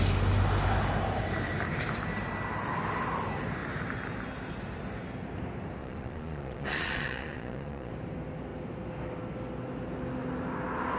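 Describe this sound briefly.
Street traffic.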